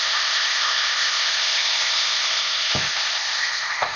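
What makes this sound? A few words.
sizzling skillet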